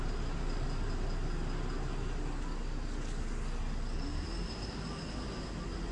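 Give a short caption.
MAN Lion's City LE Ü city bus running, with its D0836 EEV six-cylinder diesel and ZF Ecolife automatic gearbox heard from inside the passenger cabin ahead of the rear axle as a steady low drone.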